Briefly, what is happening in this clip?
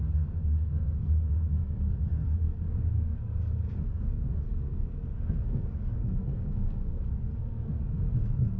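Inside the carriage of an electric passenger train running along the track: a steady low rumble with a constant hum underneath and a few faint ticks.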